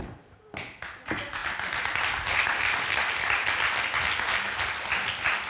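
A model's footsteps clicking on a runway, about two steps a second, then audience applause that starts about half a second in, builds, and carries on over the steps.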